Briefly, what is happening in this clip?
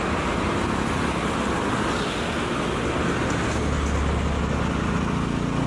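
Steady roadside traffic noise.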